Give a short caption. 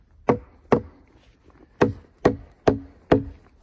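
Hard strikes of a tool on wood: a few light knocks.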